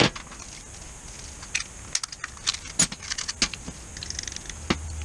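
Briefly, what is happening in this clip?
Metal parts of a Midland truck air compressor being handled in a vise: scattered clinks, knocks and scrapes.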